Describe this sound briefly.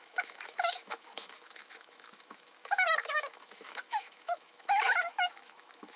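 About four short, high-pitched, wavering whimpers, with light clicks of utensils between them.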